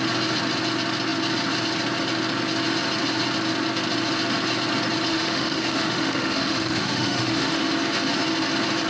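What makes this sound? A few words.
lathe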